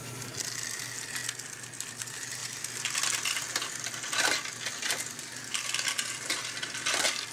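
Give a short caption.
Battery-powered toy cars running along flexible plastic track.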